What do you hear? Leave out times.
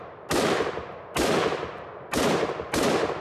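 ATI Mil-Sport AR-15 pistol fired as single semi-automatic shots.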